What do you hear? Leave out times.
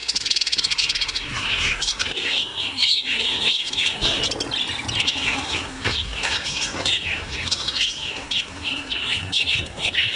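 A flock of budgerigars in a breeding aviary calling and chattering together, many high calls overlapping without a break. It is the excited flock sound of budgies in breeding condition.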